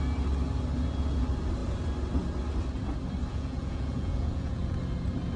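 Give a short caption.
Bus engine and road noise heard from inside the cabin of a 2005 MAN 15.220 bus under way.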